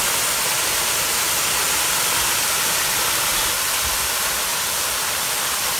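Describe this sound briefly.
Dandwa waterfall, about 100 feet high, making a steady rushing hiss of falling water.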